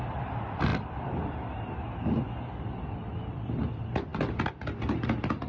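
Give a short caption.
Fireworks going off.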